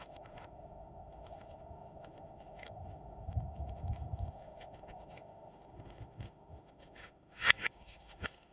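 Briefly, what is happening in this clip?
Hands handling a plastic palette of soft pink makeup clay and peeling and squeezing the clay out of it: scattered sharp plastic clicks and crackles.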